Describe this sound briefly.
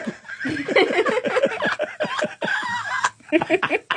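A man laughing hard in quick, repeated bursts, mixed with some talk.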